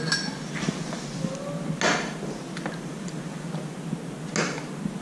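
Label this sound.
dishes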